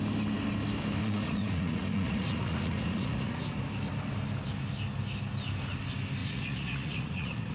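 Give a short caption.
Twin MerCruiser 7.4L big-block V8 inboards of a Formula 330 Sun Sport cruiser running at speed, with wind and water rushing past.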